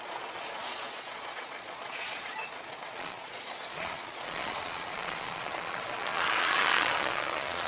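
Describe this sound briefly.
Loaded logging truck's diesel engine running as the truck slides off the edge of a steep dirt track and tips over.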